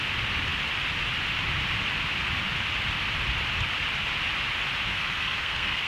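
Steady rain falling, picked up by a trail camera's microphone, with a low rumble of thunder underneath. A single sharp click near the end.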